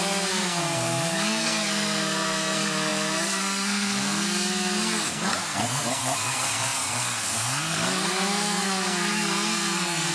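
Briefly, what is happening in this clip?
Two-stroke gas chainsaw running at high revs while cutting a log. Its pitch sags several times as the chain bites into the wood and climbs back as it frees up.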